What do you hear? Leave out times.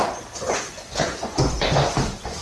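Scattered light knocks and taps.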